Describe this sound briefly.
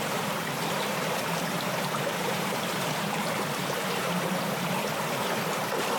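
Shallow creek water flowing steadily.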